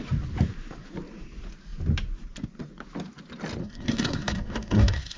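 Hard plastic clicks and knocks from a Thule Force XT roof box as hands press along the closed lid to latch it shut, with a run of louder knocks about four to five seconds in.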